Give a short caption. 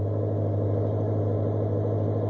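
Pontiac 428 V8 of a 1975 Trans Am, with a Holley/Edelbrock carburettor, running under light load at low road speed, heard from the hood beside its open-element air cleaner.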